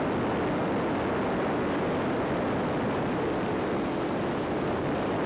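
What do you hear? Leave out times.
Rotax 582 two-stroke engine and pusher propeller of an ultralight trike running steadily in flight, mixed with heavy wind noise rushing over the microphone.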